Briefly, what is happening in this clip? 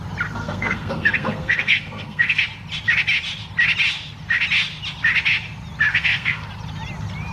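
Early-morning chorus of several wild bird species.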